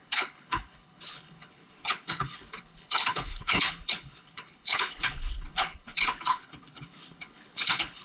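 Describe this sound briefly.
Hand ratchet wrench clicking in short, irregular runs as small bolts are run down and tightened by hand.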